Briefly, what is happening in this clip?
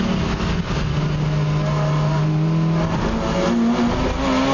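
Racing car engine at full throttle on a circuit, its pitch climbing through each gear and dropping again at the shifts and under braking.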